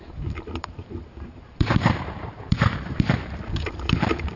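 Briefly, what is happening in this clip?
Shotgun fire from several guns at flying pheasants: two rapid strings of sharp bangs.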